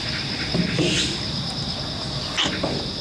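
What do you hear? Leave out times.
Steady high-pitched chorus of insects trilling, with a few sharp clicks.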